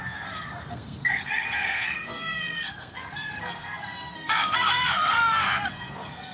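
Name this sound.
rooster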